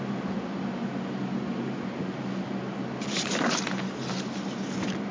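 Room tone: a steady low hum, with a few soft rustles from about three seconds in.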